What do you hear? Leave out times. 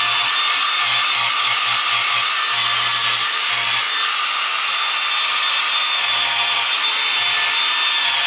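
Angle grinder with a sanding disc running steadily, grinding the pane of a steel hammer head.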